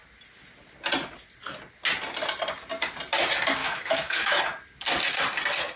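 Light clicks and clatter of cosmetics and makeup brushes being handled and set into a rotating makeup organizer, coming in several short clusters and cutting off abruptly near the end.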